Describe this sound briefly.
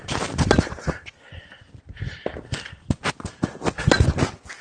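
Tennis rally.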